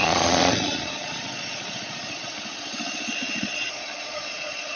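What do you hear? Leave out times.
Electric hand mixer running.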